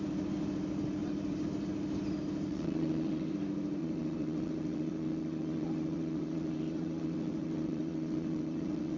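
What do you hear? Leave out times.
SM42 diesel shunting locomotive's engine idling with a steady, unbroken low hum.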